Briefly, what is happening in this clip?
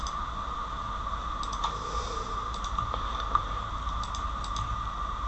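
Computer keyboard keystrokes and clicks, sparse and in small clusters, over a steady background hum.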